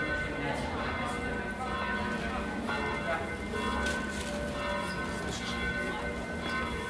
Tyn - Tyn Bells
Bells ringing at 6pm on a Sunday
Praha 1-Staré Město, Czech Republic, 12 April